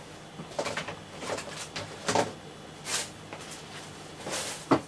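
Small objects being handled on a tabletop: a few brief rustles and soft knocks, ending in a sharp click.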